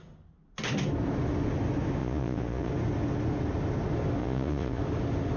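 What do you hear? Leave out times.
Trolley car New Jersey #26 being switched on.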